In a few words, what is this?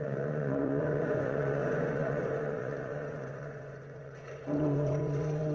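bell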